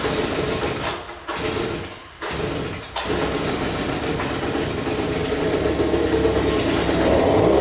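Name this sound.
leaf blower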